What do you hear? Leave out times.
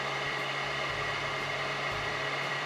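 Royal Metal 8200 metal upright vacuum cleaner running steadily, its motor giving an even whine that holds one pitch.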